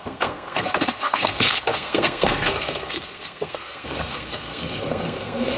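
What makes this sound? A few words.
police car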